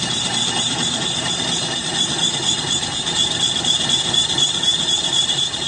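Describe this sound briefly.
Lathe turning a heavy-truck wheel hub, the cutting tool working the spinning metal with a steady high-pitched whine over the machine's running noise.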